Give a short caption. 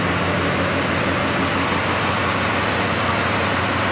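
Loud, steady drone of running marine diesel engines in a ship's engine room, including a multi-cylinder Yanmar diesel passed up close, with a rapid even firing beat under a dense mechanical roar.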